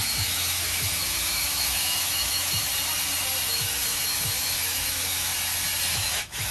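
Cordless drill boring into a green coconut, a steady grinding whir as the bit cuts through husk and shell, with a brief break near the end.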